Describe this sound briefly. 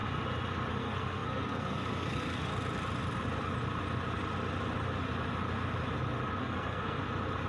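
Tractor diesel engines running steadily at idle.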